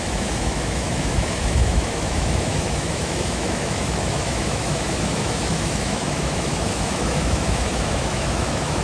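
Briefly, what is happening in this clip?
Steady rushing of water in a sea lion pool, with uneven low rumbles of wind on the microphone.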